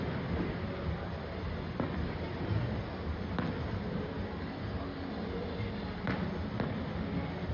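Aerial firework shells bursting: five sharp bangs spread over several seconds, two of them close together near the end, over a steady low background rumble.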